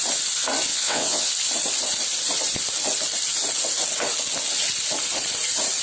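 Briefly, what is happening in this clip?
Sliced onions, curry leaves and garlic sizzling in hot oil in a metal pan, with a steady hiss, while a wooden spatula stirs them, scraping and tapping against the pan many times.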